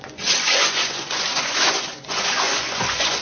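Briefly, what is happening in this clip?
Protective plastic film being peeled off a tempered-glass PC side panel and handled: a dense, irregular crinkling and crackling.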